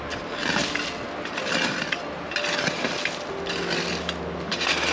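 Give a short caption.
A metal shovel scraping and digging into ash and dirt in a stone fire ring.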